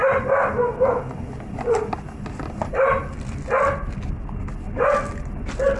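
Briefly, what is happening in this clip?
A dog barking repeatedly.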